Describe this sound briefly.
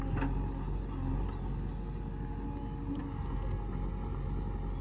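JCB 3DX backhoe loader's diesel engine running steadily under load with a hydraulic whine as the backhoe digs soil.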